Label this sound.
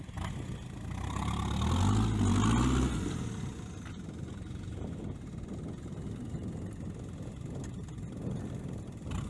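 SUV engine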